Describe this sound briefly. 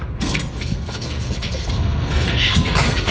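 A cat's claws scratching and scrabbling on the wall and window ledge as it climbs and hangs there, many quick scrapes that grow louder, over a low steady hum.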